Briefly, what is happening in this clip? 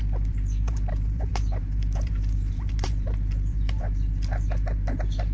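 Spurfowl pecking seed from a plastic bottle feeder: many quick, irregular ticks and taps of beaks on the plastic and the seed, over a steady low hum.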